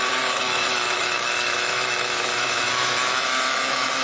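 Small radio-controlled model helicopter engine idling steadily, with an even, unchanging pitch.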